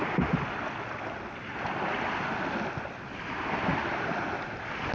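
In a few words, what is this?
water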